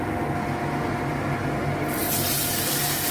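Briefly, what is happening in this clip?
Steady hum.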